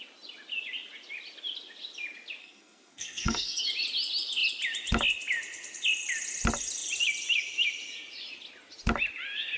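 Four sharp knocks, about a second and a half apart, as miniature brick wall panels are set in place, over continuous bird chirping; a high steady buzz joins from about three seconds in to about eight seconds.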